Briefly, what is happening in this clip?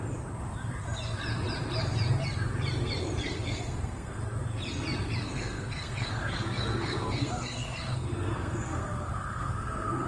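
A bird calling in two runs of rapid, sharp repeated notes.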